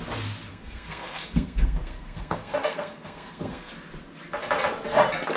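Rustling, shuffling and knocks of a person moving about and climbing out of a stripped car body shell, with a dull thump about one and a half seconds in and a clatter of handled items near the end.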